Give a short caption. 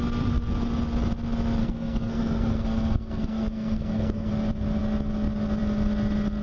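Sport motorcycle's engine running at a steady cruising speed, a constant drone, with wind rush over the rider-mounted microphone.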